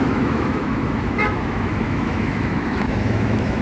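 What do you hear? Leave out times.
Road traffic: passing cars make a steady rumble of engines and tyres.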